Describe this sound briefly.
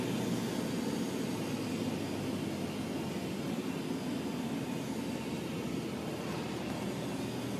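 Single-engine propeller plane's piston engine and propeller, heard from inside the cabin as a steady drone.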